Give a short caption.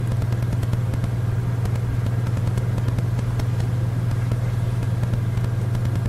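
A steady low hum with faint background hiss, unchanging throughout; no distinct event stands out.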